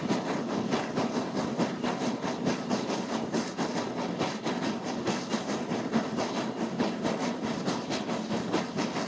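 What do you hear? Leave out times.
Peckett 0-6-0 industrial steam locomotive working hard, heard from its footplate. Its exhaust beats come in a rapid, steady rhythm.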